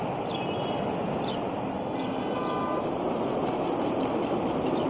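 Steady hum of distant city traffic, with short bird chirps about once a second early on and a brief whistle-like tone about two and a half seconds in.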